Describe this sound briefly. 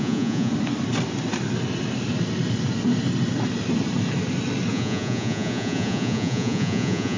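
Vehicle engine running steadily, heard from inside its cab in a hay field.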